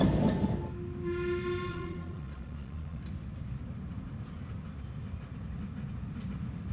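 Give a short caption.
Narrow-gauge steam locomotive running.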